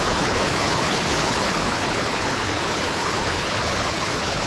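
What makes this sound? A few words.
waterfall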